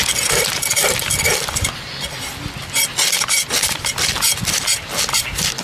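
Scales being scraped off a snakehead fish against the curved blade of a bonti: a run of quick rasping strokes, pausing briefly about two seconds in before starting again.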